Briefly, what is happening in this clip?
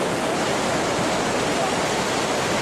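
Whitewater rushing steadily through a concrete slalom canoe course channel, a continuous loud roar of rapids.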